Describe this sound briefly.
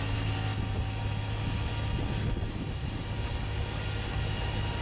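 Kubota B2601 compact tractor's three-cylinder diesel engine running steadily under load, driving a front-mounted PTO snowblower as it clears deep snow.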